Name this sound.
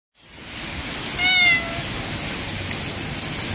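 cat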